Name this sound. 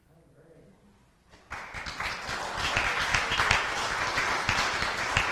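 applause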